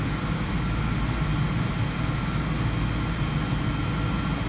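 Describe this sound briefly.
Steady jet engine and airflow noise heard inside the cabin of a Boeing 777-200 airliner: a deep rumble under an even hiss, with a few faint steady whines.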